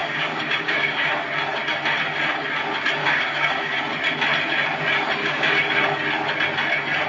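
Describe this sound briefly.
Noodle-making machine running steadily, its rollers and cutter turning out noodle strands, a dense mechanical whir with a low hum under it.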